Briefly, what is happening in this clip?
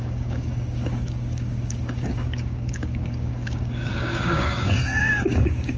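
A dog mouthing and chewing a soft, wet piece of seaweed held out by hand.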